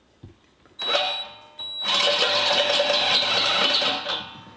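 Cordless drill with a step bit cutting into a metal harness buckle to widen its bolt hole. The motor runs in a short burst about a second in, then in a longer steady run of about two seconds.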